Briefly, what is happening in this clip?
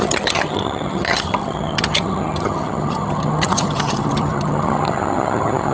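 Steady background traffic rumble.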